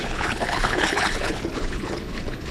Amble Pier, Morpeth, UK - pattering waves ... up ..? and back ..?
Amble Pier ... pattering waves ... a structure under the pier separates a lagoon from the main stream of water ... incoming waves produce this skipping effect by lapping the metal stancheons ... two fishing boats disrupt the pattern ... then it returns ... recorded using a parabolic reflector ... just fascinated by this ...